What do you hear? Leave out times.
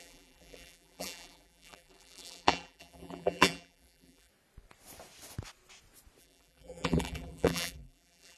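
Metal spoon clinking and scraping against plates and a bowl as rice and fish pepper soup are dished up.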